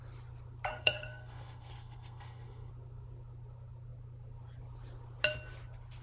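A watercolour brush clinking against the metal paint box as paint is picked up: two quick clinks about a second in and one more near the end, each with a short ringing tone. A steady low hum runs underneath.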